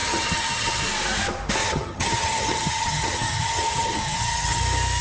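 Hand-held drill spinning a reamer bit through a nail hole in a tire tread, running with a steady whine. It breaks off briefly about one and a half seconds in, restarts, and stops near the end.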